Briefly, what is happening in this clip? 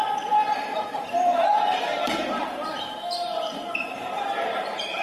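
Many voices calling out and chattering, echoing in a large gymnasium.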